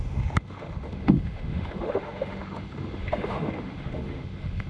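Kayak paddle strokes: the blades dipping and splashing in the water. There are two sharp knocks about half a second and one and a half seconds in.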